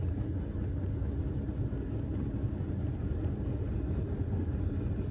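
New York City subway train running at speed on open track: a steady, loud rumble of wheels on rails and running gear, heard from the open end of the car.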